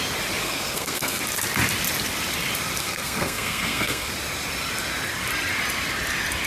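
Steady hiss of rain falling on wet brick paving, with a few sharp knocks about one and a half seconds in and a low thump near the end.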